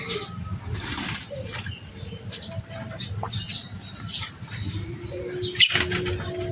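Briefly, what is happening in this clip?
Aviary birds, among them a lovebird, flapping their wings and chirping in a wire-mesh cage.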